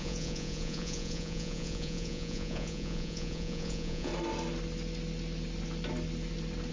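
Breadcrumb-coated ice cream ball deep-frying in hot oil in a kadai: a steady sizzling hiss with fine crackling. About halfway through there is a short metal clink.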